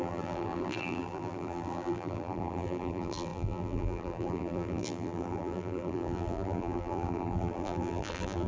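A handful of light metallic clinks as a steel hammer and tools are set down on and around an anvil, the first about a second in with a brief ring and the loudest near the end, over a steady machine whir.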